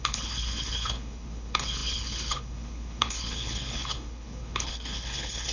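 Small DC gear motor whining as it drives the model gate's rack and pinion closed. It runs in four short bursts of under a second each, each starting with a sharp click, and turns only while the close button is held.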